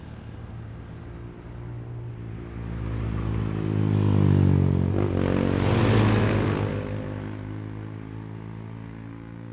Soundscapes > Urban
VEHBy-Zh6 Road, car, motorcycle, bike pass by, highway, AM 070, in front of a restaurant at the junction between Manacapuru Novo Airão FILI URPRU
Veículos. Passando, atravessando estrada, perspectiva, AM-070 em frente ao entroncamento Novo Airão-Manacapuru. Veículos, carros, motos, motocicletas, caminhões, bicicletas. Gravado na AM-070, Amazonas, Amazônia, Brasil. Gravação parte da Sonoteca Uirapuru. Em stereo, gravado com Zoom H6. // Sonoteca Uirapuru Ao utilizar o arquivo, fazer referência à Sonoteca Uirapuru Autora: Beatriz Filizola Ano: 2025 Apoio: UFF, CNPq. -- Vehicles. Pass by, crossing road, perspective, recorded at the AM 070 highway, in front of a restaurant at the junction between Manacapuru and Novo Airão. Cars, trucks, motorcycles and bikes. Recorded at the road AM-070, Amazonas, Amazônia, Brazil. This recording is part of Sonoteca Uirapuru. Stereo, recorded with the Zoom H6. // Sonoteca Uirapuru When using this file, make sure to reference Sonoteca Uirapuru Author: Beatriz Filizola Year: 2025 This project is supported by UFF and CNPq.
brasil, highway, field-recording, pass-by, ambience, estrada, vehicle, soundscape, amazon, car, amazonia